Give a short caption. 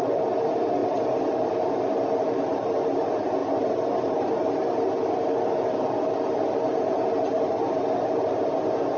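Loud, steady machine drone in a workshop, starting abruptly.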